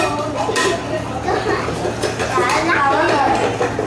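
Dice clattering in a metal bowl over a plate as it is shaken for a Bầu Cua dice game, with a sharp clink about three quarters of a second in, among children's voices.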